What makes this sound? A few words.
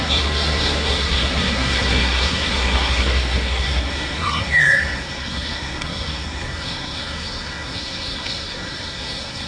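oriole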